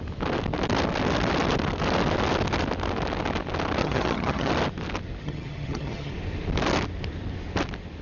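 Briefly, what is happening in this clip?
Wind buffeting the microphone beside a moving Chepe passenger train, over the steady low rumble of the train running on the rails.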